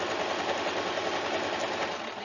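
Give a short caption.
Singer electric sewing machine running steadily while top-stitching fabric.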